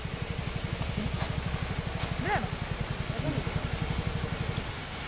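Motor scooter engine running while riding, heard as a fast, even low pulsing.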